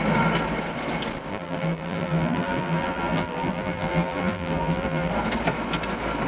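Doosan DX55 excavator's diesel engine running steadily under hydraulic load, with scattered sharp clanks and knocks from the machine working earth.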